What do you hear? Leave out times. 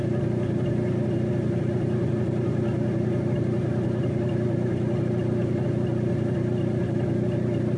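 A steady low mechanical hum with no breaks.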